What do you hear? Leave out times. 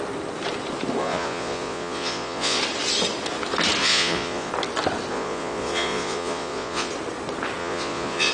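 A portable pop-up banner display being unpacked from its soft carry bag: rustling of the bag and fabric with scattered clicks and knocks from the folding frame.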